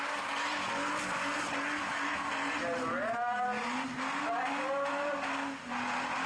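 Red Holden Commodore doing a burnout: its engine is held at high revs with wheelspin on wet concrete, and the note wavers. The pitch rises briefly about halfway through, and the sound eases off for a moment near the end.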